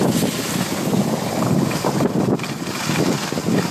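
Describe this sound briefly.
Wind rushing over the microphone of a skier moving downhill, mixed with the hiss of skis sliding on snow; it swells and drops in irregular gusts.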